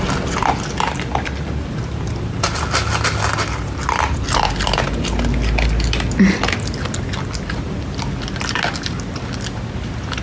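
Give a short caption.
A corgi eating from a stainless steel bowl: a long run of irregular chewing and crunching.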